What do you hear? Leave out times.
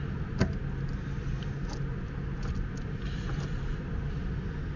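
Screwdriver tightening the terminal screws of an extension-cord plug: scattered small clicks and scrapes of metal on the screws.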